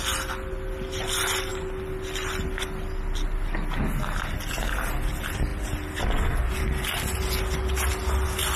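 Footsteps walking at about one step a second, over a faint steady hum, with one louder thump about five and a half seconds in.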